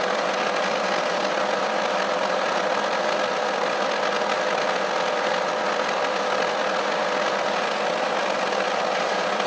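1K62 lathe running steadily, its gear drive humming with constant tones, while the cutting tool takes a roughing cut on a shaft built up with weld metal.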